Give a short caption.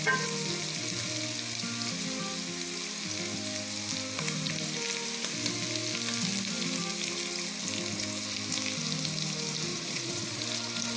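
Beef chunks, capsicum and onions sizzling in hot oil in a pot, with a steady crackling hiss and occasional sharp pops. They are stirred now and then with a wooden spoon as the meat browns.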